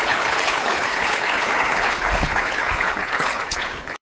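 Audience applauding steadily, dying down slightly before cutting off abruptly near the end.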